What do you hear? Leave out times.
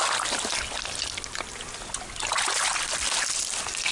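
Shallow muddy water splashing and sloshing as hands grope through it for fish, in irregular splashes that come and go.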